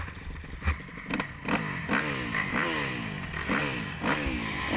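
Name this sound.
dirt bike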